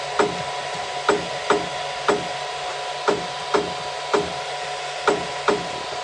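Flashforge Guider 2 3D printer during Z-offset calibration: a run of short clicks, about two a second, as the negative button is pressed over and over to step the build plate up toward the nozzle. A steady hum from the printer runs underneath.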